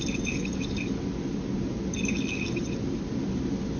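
Solution being swirled in a glass Erlenmeyer flask, heard as two faint short patches of high sloshing over a steady low room hum.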